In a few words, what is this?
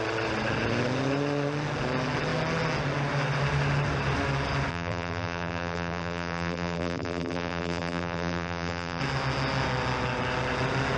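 drone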